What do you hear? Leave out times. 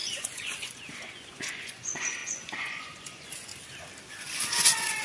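Domestic rooster clucking and squawking as it is caught by hand.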